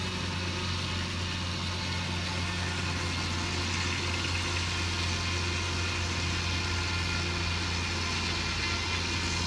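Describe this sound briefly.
Scragg mill sawing a raw aspen log.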